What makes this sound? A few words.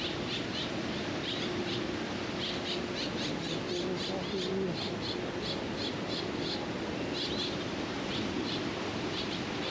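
bird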